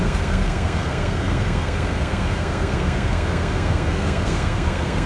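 Inside a moving bus: steady low rumble of the bus's engine and road noise.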